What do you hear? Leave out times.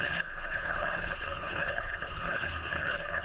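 IMCA Modified dirt-track car's V8 engine running steadily at low throttle, heard loud from inside the open cockpit as the car rolls slowly off the track after the race.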